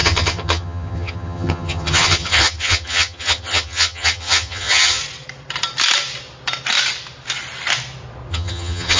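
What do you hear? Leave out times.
Sharp metal clinks and knocks of main bearing caps and cap bolts being set on an engine block, with quick runs of ratchet clicking as the cap bolts are run down.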